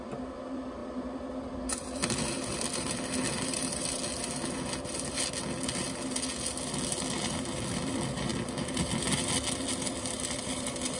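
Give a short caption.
Sefaspe 120 A inverter stick welder arc welding.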